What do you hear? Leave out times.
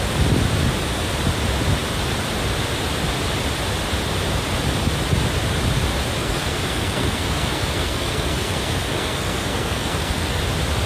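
Cameron Falls' steady roar of falling water, with the creek rushing over rocks below it, even and unbroken throughout.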